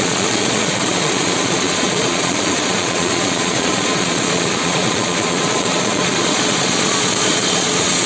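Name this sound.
band saw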